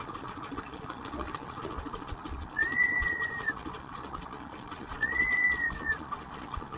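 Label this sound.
whistle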